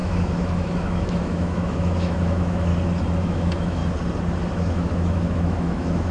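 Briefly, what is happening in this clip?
Engines of the high-speed catamaran ferry Flying Cat 3 running under way, a steady low drone with a deep hum.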